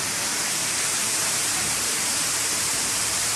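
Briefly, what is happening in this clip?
Waterfall in full spate, swollen and muddy with rainwater, pouring over rock as a loud, steady rush of water.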